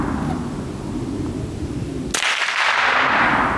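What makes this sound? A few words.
rifle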